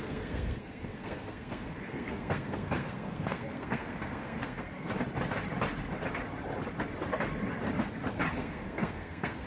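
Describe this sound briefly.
Railway carriage running along the track: wheels clatter irregularly over rail joints and points over a steady running rumble, as the train runs into a station.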